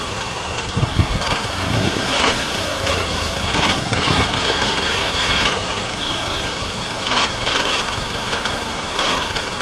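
Suzuki Jimny JB43's 1.3-litre four-cylinder petrol engine running at a low, steady idle as the 4x4 crawls slowly down a rocky step, with scattered short knocks and crunches.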